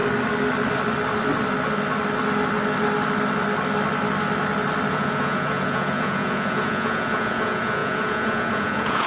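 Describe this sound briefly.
Machinery of a hollow-core wall panel production line, driven by an electric motor, running with a steady hum and a held whine.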